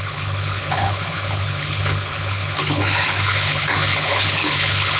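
Raw mutton pieces sizzling in hot oil with onions in a pressure cooker, while a slotted steel spoon stirs and scrapes them against the pot. There are a few sharper scrapes about three and four seconds in.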